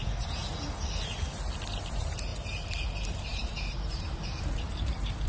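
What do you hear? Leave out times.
Wind rumbling on the microphone.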